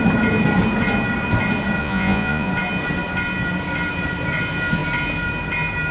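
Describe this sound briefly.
Diesel-hauled freight train running by, with its engine note and its wheels clacking over the rail joints.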